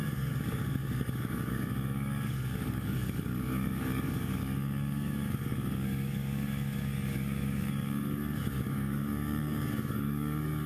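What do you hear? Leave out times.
Antique Ski-Doo snowmobile's two-stroke engine running under way, heard from the rider's seat.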